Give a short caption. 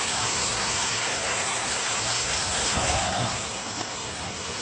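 Wind blowing over a phone microphone: a steady hiss with uneven low rumbling buffets.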